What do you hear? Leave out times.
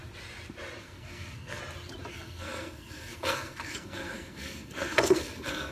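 Scattered knocks and clatter of hard objects being handled.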